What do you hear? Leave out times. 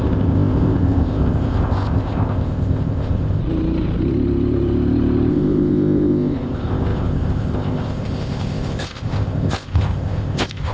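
Motorcycle engine running.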